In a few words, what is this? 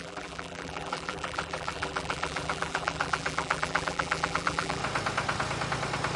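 tractor engine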